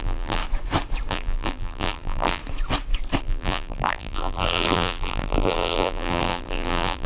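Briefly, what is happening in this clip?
Close-miked crunchy biting and chewing of a hard frozen white dome-shaped treat: a dense run of crisp cracks.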